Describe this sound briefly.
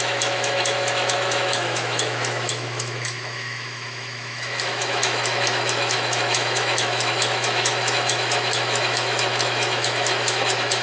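Sheldon metal lathe starting up and running under its electric motor, driven by a newly laced leather flat belt: a steady motor hum with an even, rapid clicking as the belt's metal lacing passes over the pulleys.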